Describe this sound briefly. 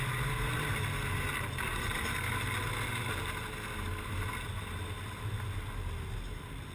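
Arctic Cat T660 four-stroke snowmobile engine running steadily underway, with wind noise on the helmet microphone.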